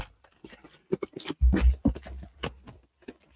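Cardboard shipping box and its packaging being handled and opened by hand: irregular rustling, crinkling and scraping with a few dull knocks, loudest about one and a half seconds in.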